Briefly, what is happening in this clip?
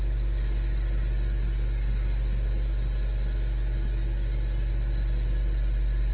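A steady low hum that stays the same throughout, like a running motor or fan.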